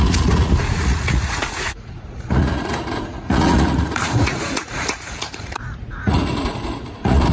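Springboard diving: the board knocking and clattering under the divers' take-offs, and the splashes of their water entries, with voices around the pool. The sound jumps abruptly several times.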